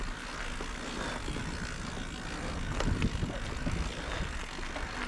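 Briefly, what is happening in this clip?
Mountain bike riding on a dirt singletrack.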